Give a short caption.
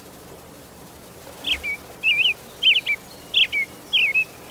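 Small bird chirping short, sliding notes.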